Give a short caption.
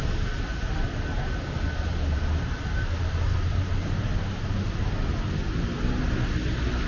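Steady city road traffic: cars and other motor vehicles running and passing, mostly a low engine sound.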